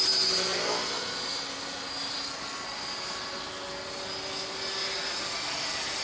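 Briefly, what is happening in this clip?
Align T-REX 500 electric RC helicopter in flight: a steady high whine from the motor and drivetrain over the hum of the spinning rotor blades.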